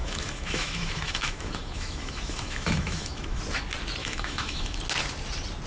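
Enerpat manual wire stripper cranked by hand, stripping a thick scrap copper cable: irregular clicks and scraping, with one sharp knock about five seconds in.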